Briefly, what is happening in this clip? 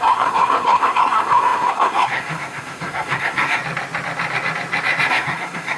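A hand tool working rusty steel parts of an old steelyard.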